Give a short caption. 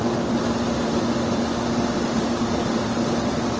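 Cabin noise of a small propeller airplane in cruise: a steady engine and propeller drone with two constant low hums over an even rush of airflow, unchanging throughout.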